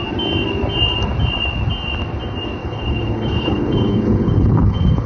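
Door-closing warning beeps of a Sydney Trains Waratah double-deck electric train: short two-tone beeps, about two a second, growing fainter near the end, over the low rumble of the train standing at the platform.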